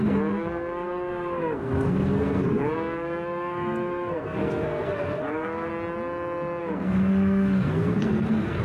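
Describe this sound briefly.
Cattle in a branding pen bawling over and over. Many calls overlap, and each one rises and falls in pitch.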